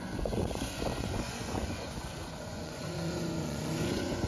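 Lifted pickup truck's engine working hard as the truck drives into deep snow drifts, with rough churning noise at first and a steadier engine note from about halfway on.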